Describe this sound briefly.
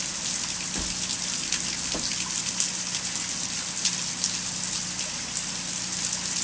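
Steady thunderstorm rain: a dense, even hiss with many sharp ticks of individual drops striking surfaces.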